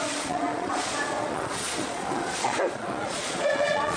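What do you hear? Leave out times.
Train running on rails with a regular wheel clatter over rail joints.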